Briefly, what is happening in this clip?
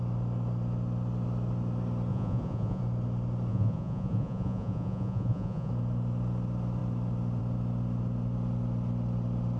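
Single-engine propeller aircraft's piston engine and propeller droning steadily from inside the cabin, a constant low hum with rushing air, at unchanging power.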